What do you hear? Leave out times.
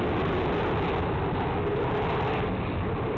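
Single-engine F-16 fighter jet's engine noise, a loud, steady rumble that runs without a break as the jet flies through its demonstration climb.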